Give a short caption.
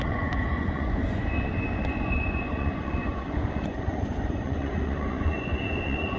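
Long intermodal freight train's wheels squealing as it rounds a sharp curve, over a steady low rumble. Several high squeals hold steady.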